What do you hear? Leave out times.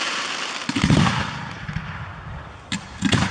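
Aerial firework shells bursting in a display.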